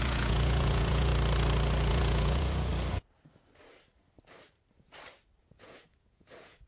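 Woodmizer LT15 sawmill running, its band blade sawing through a dry Douglas fir log; the sound cuts off suddenly about three seconds in. Then a bristle brush sweeps sawdust off the sawn board in soft, even strokes, about two a second.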